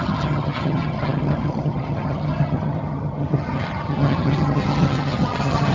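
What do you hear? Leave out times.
Jet Munt 100 model gas turbine on a radio-controlled jet, running in flight with a steady whine.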